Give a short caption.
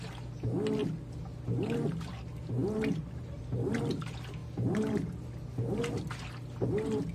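Consul 13 kg top-load washing machine agitating a load of towels on its delicate agitation setting.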